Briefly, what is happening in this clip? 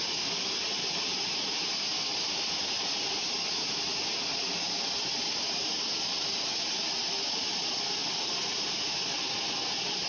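Large sawmill bandsaw ripping a mahogany beam lengthwise: a loud, steady machine drone with a high hiss from the blade cutting the wood.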